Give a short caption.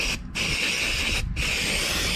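Würth aerosol spray can sprayed in four spurts.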